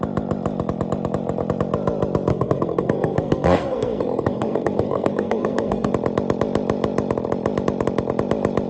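Husqvarna 562 two-stroke chainsaw idling with a steady, even pulse. A little over three seconds in there is one short loud burst, and the engine pitch drops back after it.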